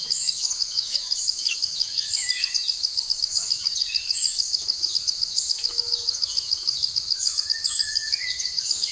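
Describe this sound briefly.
Nature ambience: a steady, rapidly pulsing insect trill, with birds chirping on and off throughout.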